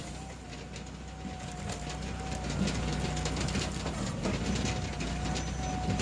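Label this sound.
firewood processor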